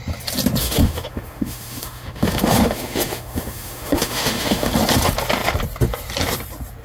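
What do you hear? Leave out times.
Cardboard shipping box being opened by hand: packing tape slit and torn, flaps pulled and cardboard scraping and rustling, with irregular knocks and taps.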